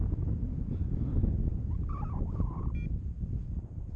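Wind buffeting the camera microphone of a paraglider in flight: a steady low rumble. About two seconds in there is a brief higher wavering sound, then a short beep.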